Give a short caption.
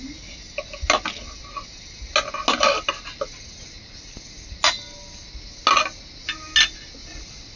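Metal dishes and utensils clinking and knocking at irregular intervals.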